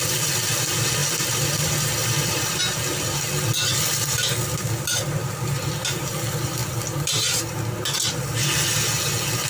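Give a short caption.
Bottle gourd (opo squash) pieces sizzling in oil in a wok over a steady low hum.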